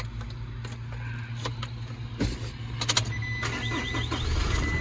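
2019 Isuzu NPR HD's 5.2-litre turbo diesel being started: a click about three seconds in, then the starter cranking under a steady high tone, and the engine catches easily and runs near the end.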